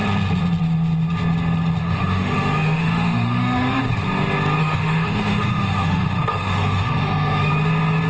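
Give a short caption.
Mini Miglia race car's A-series engine, heard from inside the cockpit, revving hard under racing load. Its pitch climbs and drops again and again through the gearchanges.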